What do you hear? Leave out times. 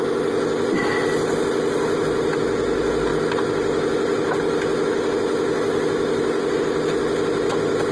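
A steady motor hum, even in pitch, with a couple of light clicks.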